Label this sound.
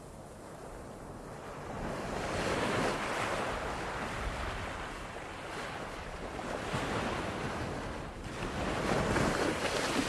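ocean waves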